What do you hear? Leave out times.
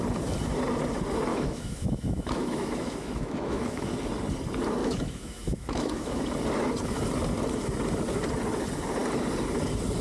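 Mountain bike rolling fast down a rough dirt trail: tyres rumbling over the ground and the bike rattling continuously, with a few brief lulls.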